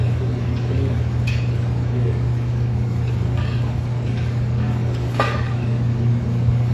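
Steady low hum with a few light metal clinks as parts are handled and fitted at the front of a small-block Ford engine on its stand, and a low thump near the end.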